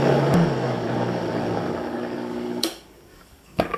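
Vitamix high-speed blender motor running steadily, churning cream that has just broken into butter and buttermilk. Its hum drops a little with a click about half a second in, then stops abruptly near three seconds, and a single short knock follows about a second later.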